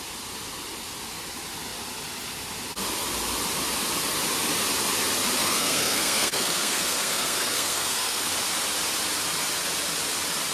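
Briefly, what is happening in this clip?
Steady rushing of falling water, like a waterfall.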